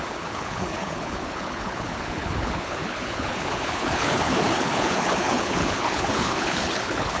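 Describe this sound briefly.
Shallow sea surf washing in and out around the feet.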